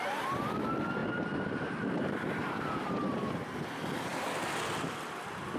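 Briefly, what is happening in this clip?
Ambulance siren on a wail: each cycle jumps up quickly, holds briefly.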